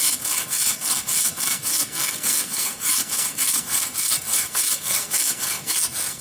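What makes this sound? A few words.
bow saw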